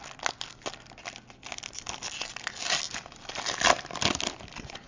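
A plastic trading-card pack wrapper from a Panini Mosaic basketball pack being torn open and crinkled by hand, as a run of crackling and tearing. It is loudest about three and a half to four and a half seconds in.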